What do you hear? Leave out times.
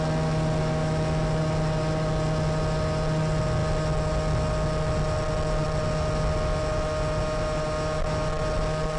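Moped engine running loud and close at a steady, unchanging pitch while the moped is ridden.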